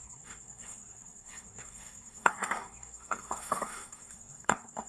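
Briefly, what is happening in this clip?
Metal spoon clinking and scraping against a ceramic plate and a glass bowl as flaked fish is scraped into the bowl, in scattered irregular knocks. A faint steady high-pitched tone runs underneath.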